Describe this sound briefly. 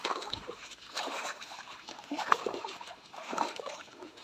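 Shallow seawater sloshing and trickling, with small splashes, in irregular surges.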